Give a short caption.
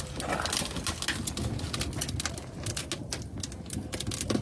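Beech wood fire crackling in a metal bucket: irregular sharp pops and snaps throughout.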